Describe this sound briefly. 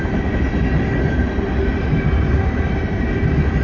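Railroad tank cars of a freight oil train rolling past: steel wheels rumbling and clacking over the rails, with a thin, high wheel squeal that comes and goes.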